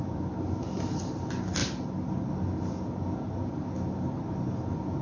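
Low steady room hum with one sharp click about one and a half seconds in and a few faint ticks, from tarot cards being handled and laid down on the table.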